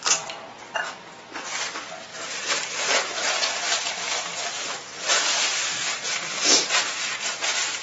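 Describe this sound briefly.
A person chewing food with her mouth close to the microphone.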